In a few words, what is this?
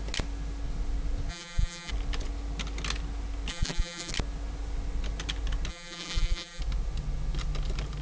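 mouse and keyboard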